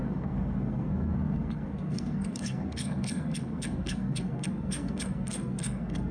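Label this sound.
battery capsule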